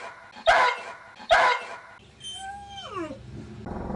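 A dog barking three times in quick succession, loud and sharp, followed by a drawn-out cry that falls away in pitch, a howl.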